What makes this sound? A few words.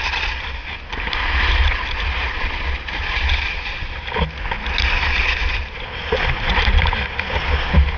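skis on snow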